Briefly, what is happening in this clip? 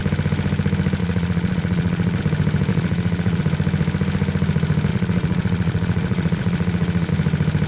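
Big-bore GY6 scooter engine running steadily at idle while its carburetor's air-fuel screw is turned a quarter turn clockwise to richen the mixture.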